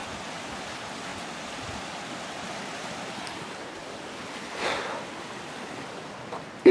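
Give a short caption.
Creek water rushing steadily.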